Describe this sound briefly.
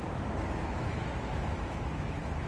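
Steady traffic noise from a busy highway: vehicles passing one after another, the road noise swelling and easing as each goes by.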